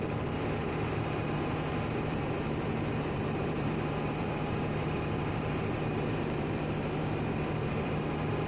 Mont-Saint-Guibert, Belgique - The dump
This is the biggest dump of Belgium. Here, a big noisy engine is turning.